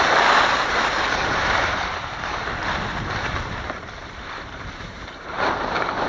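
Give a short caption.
Snowboard sliding and carving over crunchy packed snow, a scraping hiss from the board's edge mixed with wind rushing over the microphone.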